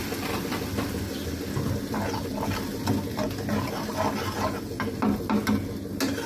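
Watery masala sizzling in a frying pan while a metal spatula stirs and scrapes through it, with a few sharp knocks of the spatula against the pan near the end.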